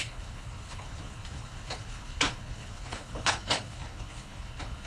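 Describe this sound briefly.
Plastic grille and bumper trim pieces clicking and knocking as they are handled and their clips are snapped back into place: a dozen or more sharp, irregular clicks.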